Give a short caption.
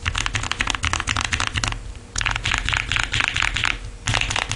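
Typing on a Mode80 mechanical keyboard with lubed Durock POM switches, an FR4 plate and EPBT keycaps.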